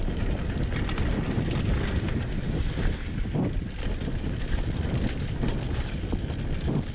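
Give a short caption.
Mountain bike riding fast down a dirt singletrack, with wind buffeting the camera microphone. Tyres run over the dirt while the bike knocks and rattles over bumps again and again.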